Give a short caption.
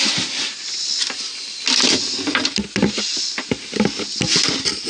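Handling noise in a cramped compartment: a string of irregular knocks, clicks and rustles.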